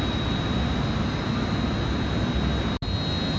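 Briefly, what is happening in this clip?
Steady rushing outdoor noise at an even level.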